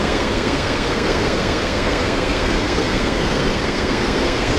Soundscapes > Nature
Stream Running Water and Birds
Running water just down stream where there used to be a mill long time ago. It's spring time so the birds are chirping from above. The birds are much more prominent in the hight channels as a consequence. Recorded in 6 channels surround, L, R, Ls, Rs, Lt and Rt. The uploaded file has10 channels to easily fit into a Dolby Atmos bed track in the following channel layout: L, R, C, LFE, Ls, Rs, Lr, Rr, Lt, Rt. The C, LFE, Lr and Rr are left empty. Try panning the surrounds into the rear channels to get a more immersive sound.